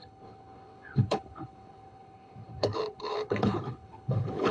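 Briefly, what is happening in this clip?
Tailor's sewing machine: a few small clicks of handling.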